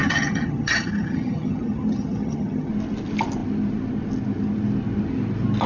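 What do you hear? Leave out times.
A metal spoon clinking and scraping against an aluminium pot and a serving bowl as diced fruit is scooped into the salad, with a handful of sharp clinks.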